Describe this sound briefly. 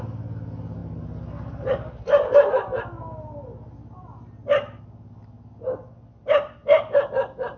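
A village dog barking at people it is unhappy to meet.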